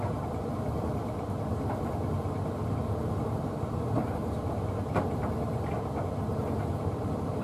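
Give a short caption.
Hoover Visiontech Infinity VTV581NC tumble dryer running a Rapid 40 drying program. The motor and fan give a steady hum as the drum turns a bathmat, with occasional light taps at irregular moments.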